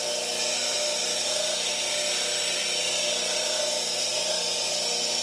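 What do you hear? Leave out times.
Bench grinder running a CBN wheel, grinding the bevel of a steel bowl gouge: a steady high grinding hiss over the motor's hum.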